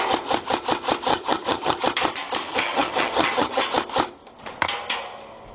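Airsoft rifle firing a long rapid string of shots, about seven a second, for about five seconds, then a few more shots shortly after.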